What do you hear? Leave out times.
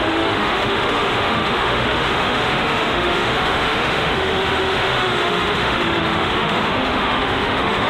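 Small single-cylinder dirt bike engine running close up under a varying throttle, its pitch rising and falling as the bike speeds up and eases off along the trail. Heavy wind and riding noise lies over it.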